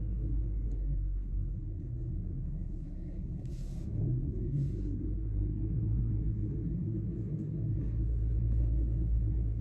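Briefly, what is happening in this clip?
Honda Civic's engine and road noise as the car pulls away and drives, heard from inside the car.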